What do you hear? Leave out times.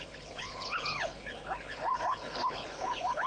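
Wild animal calls: short high bird chirps throughout.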